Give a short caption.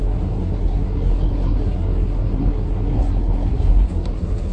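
Interior running noise of a MAN Lion's City 12C EfficientHybrid city bus under way, heard from a passenger seat: a steady low rumble of its 280 hp diesel engine and drivetrain, with road noise.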